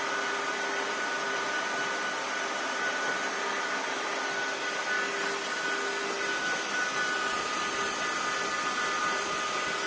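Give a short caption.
Tecnolegno TGL 640 edgebanding machine running.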